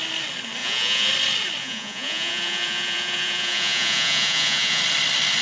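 Kobalt cordless drill running, spinning a small 3D-printed bobbin to wind 42-gauge copper wire onto it. Its motor whine sags and climbs back about one and a half seconds in, then holds steady.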